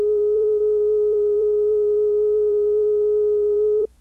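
Line-up test tone that runs with colour bars at the head of a videotape recording: a single steady beep held at one pitch, which starts and cuts off abruptly.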